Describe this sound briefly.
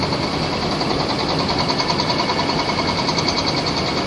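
A large container ship's engines drone steadily across the water.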